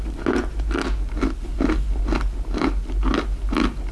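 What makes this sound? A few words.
clay chewing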